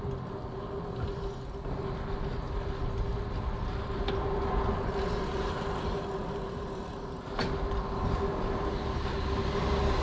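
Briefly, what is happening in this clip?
Diamondback Overdrive hardtail mountain bike rolling on asphalt on WTB ThickSlick tyres: a steady hum from the tyres and drivetrain over rolling road noise.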